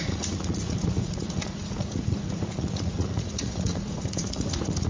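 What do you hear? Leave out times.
Log fire burning in a fireplace, crackling: irregular snaps and pops, a few of them louder, over a steady low background.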